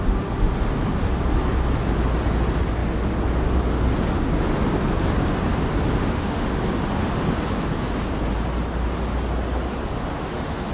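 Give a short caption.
Waves washing on the shore, a steady rushing noise, with wind buffeting the microphone.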